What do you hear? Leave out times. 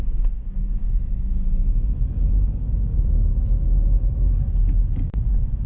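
Car cabin noise.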